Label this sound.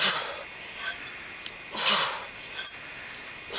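mace swing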